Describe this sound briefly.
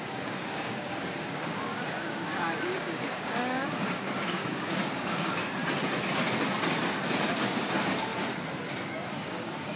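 Fairground din from a small kiddie roller coaster, its train of cars rumbling along the steel track.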